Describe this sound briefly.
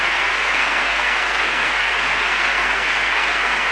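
Concert-hall audience applauding steadily.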